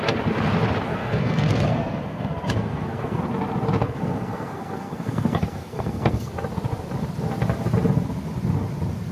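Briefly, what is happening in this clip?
Rolling thunder rumbling almost without pause, swelling and fading, over falling rain.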